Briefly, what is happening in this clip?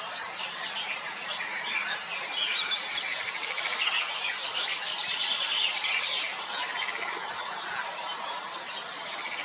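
Songbirds singing and calling, with many chirps and fast trills throughout. Several low rumbles break in.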